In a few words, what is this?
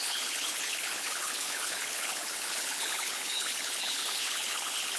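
stream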